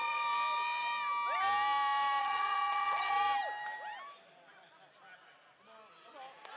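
Several young women screaming long, high, held cheers, their voices overlapping for about four and a half seconds; then it drops to low background crowd noise.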